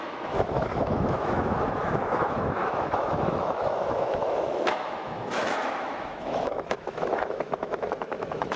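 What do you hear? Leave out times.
Skateboard wheels rolling on concrete and stone paving, broken by sharp clacks of the board's pops, ledge grinds and landings.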